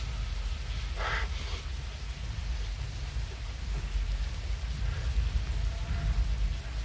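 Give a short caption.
Heavy rain falling steadily, with a deep low rumble underneath.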